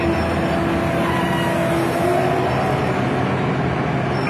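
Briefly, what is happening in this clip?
Hydraulic material-handling excavator with a clamshell grab running steadily, its engine and hydraulics giving a wavering whine as it swings and works the grab.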